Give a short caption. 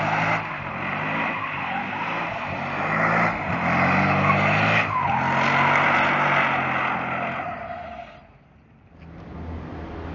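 Mercedes-Benz SL63 AMG V8.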